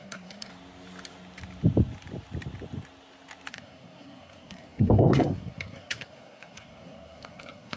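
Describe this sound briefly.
Hard plastic toy parts being handled, with scattered small clicks and taps.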